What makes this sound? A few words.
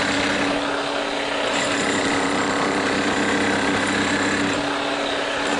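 hammer drill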